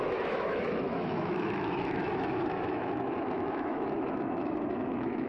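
Fighter jet flying away low over open ground: a loud jet-engine rush with a tone that slowly falls in pitch as it recedes, easing off slightly near the end.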